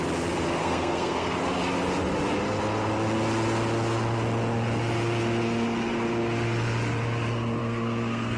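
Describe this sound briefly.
Small gas turbine engine of a Honda Z jet car, running on Jet B fuel, starting up: a whine climbs steeply in pitch as the turbine spools up and settles into a steady high whine.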